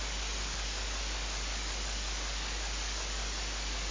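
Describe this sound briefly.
Steady background hiss with a low hum underneath and nothing else: the recording's noise floor during a pause in the narration.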